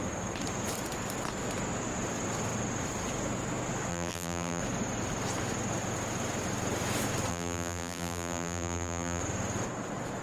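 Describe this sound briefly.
Insects chirring in one steady, high, unbroken note, with scattered faint clicks and knocks.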